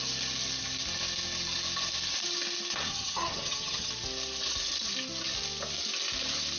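Sliced linguiça sausage sizzling steadily as it fries in hot olive oil in a stainless steel pot, stirred with a wooden spoon near the end.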